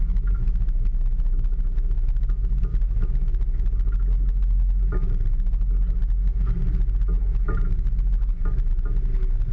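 Steady low rumble of a small fishing boat at sea, with brief short tones and light knocks now and then.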